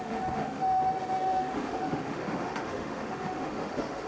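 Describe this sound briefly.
Isle of Man Steam Railway tank locomotive letting off steam, a loud hiss coming in repeated bursts.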